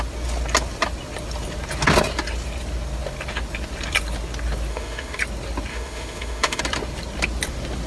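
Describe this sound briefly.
Scattered light clicks and rustles of pizza being handled in its cardboard box.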